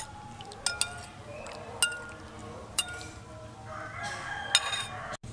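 Metal spoon clinking sharply against a ceramic bowl several times while stirring sauce, with a rooster crowing in the background.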